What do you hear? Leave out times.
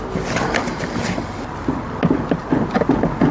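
Screwdriver working on the screws of a plastic motorcycle airbox: an irregular run of small clicks and scrapes, with a few sharper knocks.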